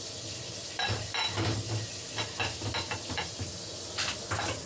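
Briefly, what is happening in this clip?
Dishes being washed by hand with a sponge in an oval washing basin in a stainless steel sink: tap water running steadily while dishes and tableware clink and clatter against each other and the sink.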